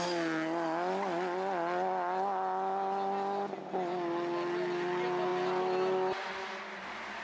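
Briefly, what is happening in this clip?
Rally car engines revving hard at full throttle, the pitch climbing and dropping through fast gear changes as the cars pass at speed.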